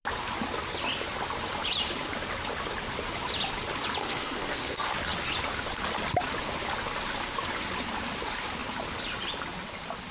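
Outdoor ambience of steadily running water with faint short bird chirps. A single sharp splash about six seconds in is the loudest moment, and the ambience fades out near the end.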